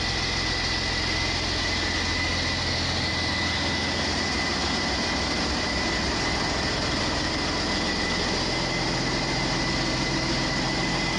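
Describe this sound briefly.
2000 Detroit Diesel Series 60 12.7-litre inline-six turbo diesel running at a steady idle, with a high turbocharger whine over the engine sound.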